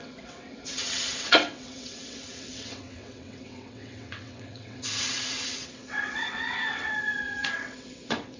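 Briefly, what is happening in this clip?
Pieces of raw beef dropped one by one into a pot of boiling water, each landing with a short splash, over a steady hum.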